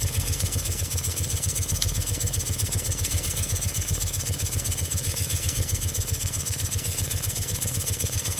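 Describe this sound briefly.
Small model guillotine-frame steam engine running steadily on steam, a fast, even beat of its strokes with a faint hiss over it. It is running quietly and smoothly.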